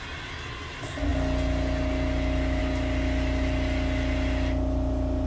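Onboard machinery of a stopped SEPTA Market-Frankford Line subway car switches on about a second in. The level steps up suddenly to a steady hum over a low rumble.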